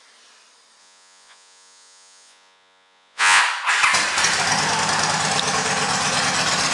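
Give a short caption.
A few clicks and knocks.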